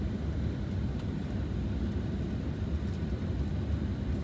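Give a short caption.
Airliner cabin noise on final approach for landing: a steady low roar of engines and airflow heard from a window seat.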